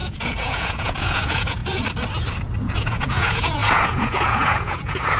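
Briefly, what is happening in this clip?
Steady scraping and grinding from an RC wheel loader's electric drive and bucket working dirt, with short breaks in the noise.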